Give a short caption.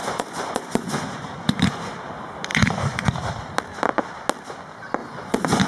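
Aerial fireworks display: sharp bangs and pops of shells and comets firing and bursting, coming in irregular rapid clusters with short lulls between them.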